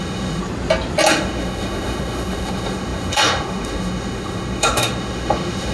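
Several sharp metallic clinks and taps from the aluminium stand parts and their screws being handled. Each has a brief ring, and the loudest comes about three seconds in.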